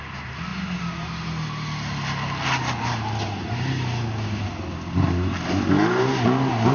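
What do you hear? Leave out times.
Rear-engined Škoda saloon rally car driven hard on a stage.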